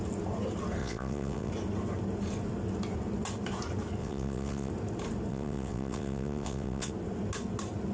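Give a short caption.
A black kitchen spoon stirring pasta, sausage and milk in a non-stick pot, with a few sharp clicks of the spoon against the pot, over a steady low hum.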